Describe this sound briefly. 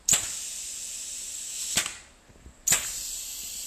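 Pneumatic actuator and solenoid valve on a butterfly valve being cycled open and shut over and over on a test rig.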